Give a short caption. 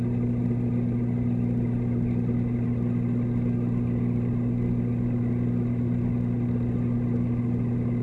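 Low, steady electric hum of the reef tank's pump motors, carried through the water and picked up by the camera in its underwater housing.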